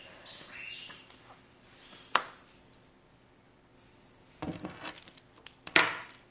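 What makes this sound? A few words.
handling clicks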